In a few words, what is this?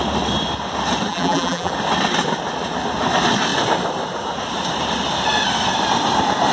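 train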